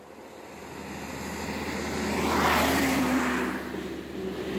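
A large truck loaded with timber passes on the road. Its engine and tyre noise builds to a peak about three seconds in, then eases off slightly as the truck moves away.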